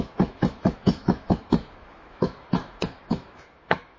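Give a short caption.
Small hatchet chopping and splitting a wooden stick.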